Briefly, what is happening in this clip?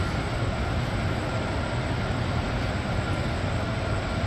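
Steady low hum and rushing air noise of a large indoor exhibit hall's ventilation and ceiling fans, with a faint steady high whine over it.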